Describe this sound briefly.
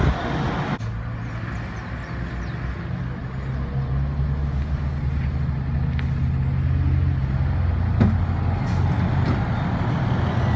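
Diesel front-loader garbage truck engines running, a low steady drone that rises and falls a little, with an occasional sharp metal clank.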